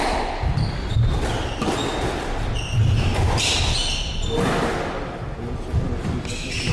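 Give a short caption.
Squash rally in a reverberant court: the ball is struck by the rackets and thuds off the walls, with the players' footsteps and shoe squeaks on the wooden floor.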